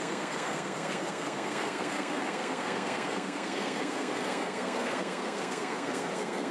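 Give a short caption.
Freight train of covered car-carrier wagons rolling steadily past, the wheels clattering over the rail joints in a continuous run of clicks.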